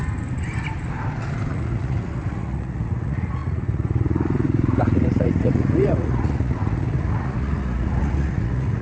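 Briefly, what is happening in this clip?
Street traffic made up mostly of motorcycle-sidecar tricycle engines, with a steady low rumble throughout.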